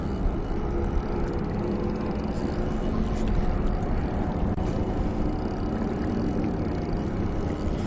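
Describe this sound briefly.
Spinning reel being cranked as a hooked white bass is fought in, over steady wind and water noise.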